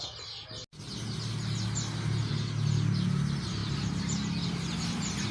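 Many small caged birds chirping together, a rapid stream of short high chirps. A brief dropout comes about half a second in, and after it a low steady rumble runs underneath.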